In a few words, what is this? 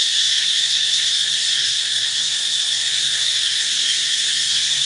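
insect chorus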